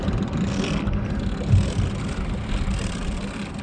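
Boat engine idling steadily with an even hum, while the boat holds beside a hooked yellowfin tuna.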